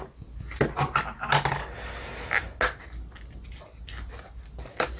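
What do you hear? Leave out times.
Leather Zippo lighter pouches being handled and their snap-fastened flaps worked: scattered sharp clicks among rustling of leather.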